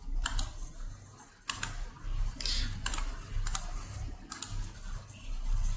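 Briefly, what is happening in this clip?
Computer mouse clicking, about seven sharp clicks at uneven intervals as dropdown menu items are selected, over a low steady background hum.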